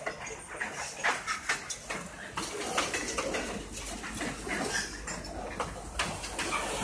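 Freight train cars rolling past, with steel wheels clattering and irregular metallic clanks and bangs over a continuous rumble.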